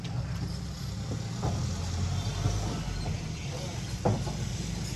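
Small motorbike engine running steadily, with a couple of short knocks about one and a half seconds in and near the end.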